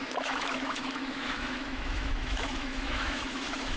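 Hooked blue catfish splashing at the water's surface on a tight line, with sharp splashes about half a second in and again after two and a half seconds. A steady low hum runs underneath, and a low rumble comes in about two seconds in.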